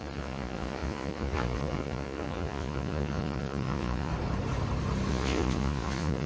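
Bus engine idling steadily, with a couple of light knocks about one and five seconds in.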